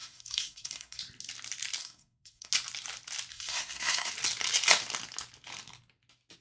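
Foil wrapper of a hockey card pack crinkling and tearing in the hands as it is opened, a dense crackle that runs for about six seconds and then stops.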